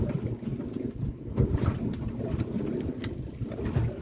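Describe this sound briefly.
Wind buffeting the microphone on a small fishing boat at sea: an uneven low rumble with the wash of the water, and a few light clicks here and there.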